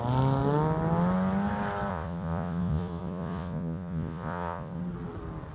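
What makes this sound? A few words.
car engine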